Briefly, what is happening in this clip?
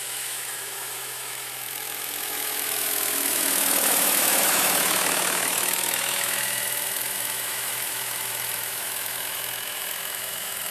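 Radio-controlled scale UH-1 Huey model helicopter flying past, its motor whine and rotor noise running steadily.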